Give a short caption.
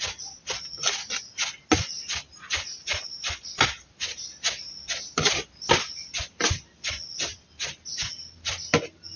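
Wood shavings being tamped down into a metal drum with a long-handled tool, packing them tight around the drum kiln's central pipe.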